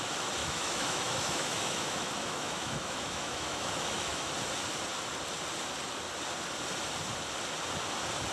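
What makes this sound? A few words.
ocean surf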